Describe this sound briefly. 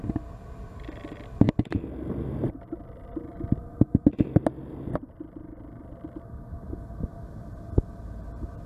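An engine running at a steady idle with a low rumble.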